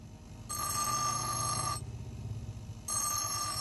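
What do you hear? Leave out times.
Electric bench grinder grinding the edge of an old steel axe head: a high, ringing screech each time the steel is pressed to the spinning wheel.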